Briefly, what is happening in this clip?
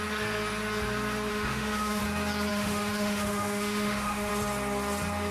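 Handheld random orbital sander running steadily with a constant motor hum and hiss, its pad rubbing over the carved wooden horse body.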